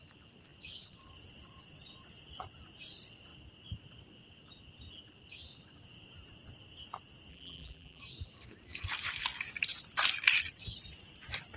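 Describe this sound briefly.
Night insect chorus, crickets trilling steadily at two high pitches, with scattered faint clicks.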